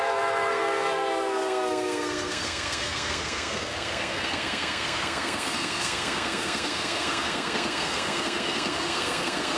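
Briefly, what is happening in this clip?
Amtrak passenger train's locomotive horn sounding as it comes up to a grade crossing: several blasts.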